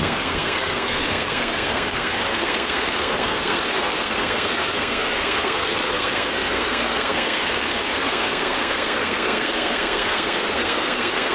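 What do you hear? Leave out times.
Steady heavy rain pouring.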